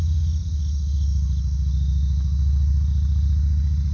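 A steady low mechanical rumble, with crickets trilling high above it until about two seconds in.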